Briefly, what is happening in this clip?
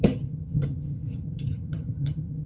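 Plastic construction-set pieces clicking and tapping as they are handled and snapped together.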